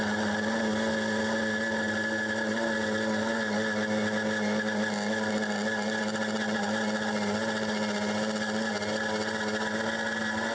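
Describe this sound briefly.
Wood-Mizer LT10 bandsaw mill's Briggs & Stratton gas engine running steadily under load as the band blade cuts along a maple log.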